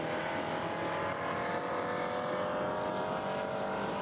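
BMW 335i's turbocharged 3.0-litre inline-six engine accelerating hard down a straight, its pitch climbing slowly and steadily.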